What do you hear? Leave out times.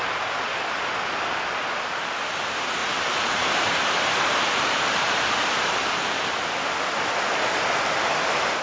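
River water rushing steadily over shallow rapids.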